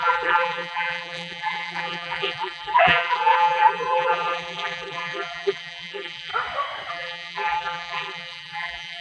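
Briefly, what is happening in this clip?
Hunting dogs barking and yelping in short bursts on a wild boar hunt.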